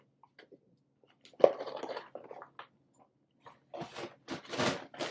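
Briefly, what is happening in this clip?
Paper fast-food packaging crinkling and rustling as it is handled, in several short spells.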